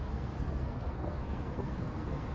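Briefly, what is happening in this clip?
Outdoor city street ambience: a steady low rumble of traffic with a faint hiss of general street noise.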